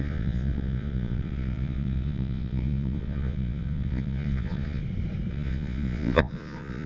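Scooter engine idling with a steady low rumble. A single sharp knock comes about six seconds in.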